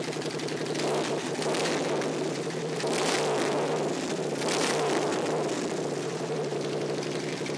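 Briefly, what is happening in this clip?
2008 Harley-Davidson Street Glide's 96 cubic inch V-twin running on stock pipes with the baffles removed, idling steadily.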